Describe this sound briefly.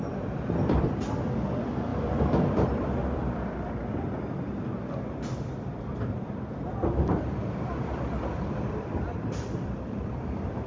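Busy city street: a steady rumble of traffic with pedestrians' voices.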